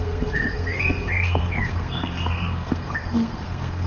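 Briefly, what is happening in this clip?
Woodland ambience: small birds chirping in short, repeated calls over a steady low hum.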